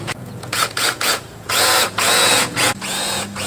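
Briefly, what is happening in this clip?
Cordless drill driving screws into wooden framing boards: several short runs.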